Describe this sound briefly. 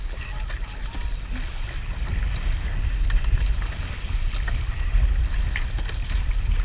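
Rowing shell under way: a steady, uneven rumble of wind on the boat-mounted microphone over the wash of water along the hull, with occasional light knocks from the oars working in their oarlocks.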